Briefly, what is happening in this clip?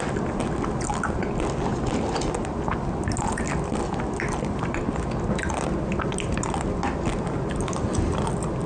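Close-miked biting and chewing of gochu twigak, dried chili peppers fried and sugared, making crisp crunches.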